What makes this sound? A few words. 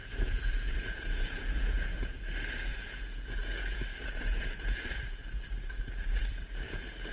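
snowboard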